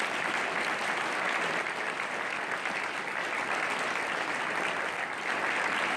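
An audience applauding: a steady round of clapping from a roomful of people.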